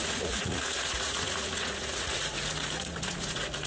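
Crinkling and rustling of a plastic snack packet being handled, with scattered small clicks.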